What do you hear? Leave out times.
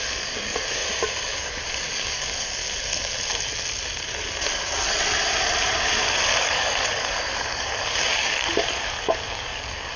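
Boiled potatoes and maize sizzling steadily as they fry with onions in an aluminium pot, with a wooden spoon stirring and scraping and now and then knocking against the pot.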